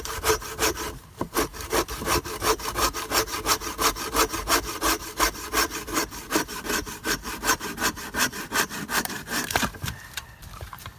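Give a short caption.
Hand saw cutting through a log: a few short strokes.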